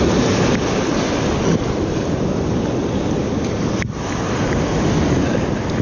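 Ocean surf washing and foaming in shallow water, with wind buffeting the microphone; a steady, loud rush with a brief dip about three and a half seconds in.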